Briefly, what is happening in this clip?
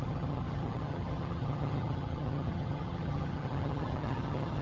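Cessna 150's Continental O-200 four-cylinder engine and propeller droning steadily, heard inside the cabin on approach to land.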